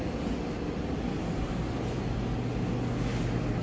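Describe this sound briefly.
Steady drone of an airliner cabin: an even rushing noise with a low, constant hum.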